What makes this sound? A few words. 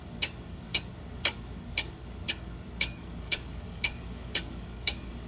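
clock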